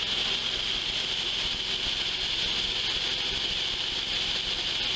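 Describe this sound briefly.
Dry coffee huller running steadily, an unbroken machine noise with a strong high hiss.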